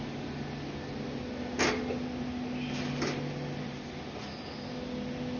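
Carrier 30XA air-cooled screw chiller running, a steady machine hum with a few fixed tones, broken by a brief click about one and a half seconds in and a fainter one a second later.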